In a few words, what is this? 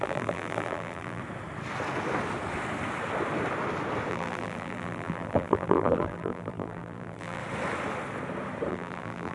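waves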